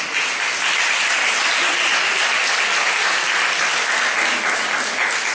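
Audience applauding, swelling at the start and dying away near the end.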